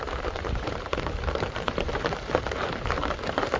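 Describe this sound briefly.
Steady rain falling on rocky ground, a dense patter of drops over a low rumble.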